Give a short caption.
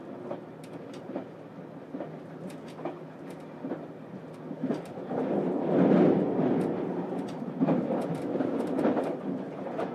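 Running sound inside the cabin of a JR Kyushu 787-series limited express car.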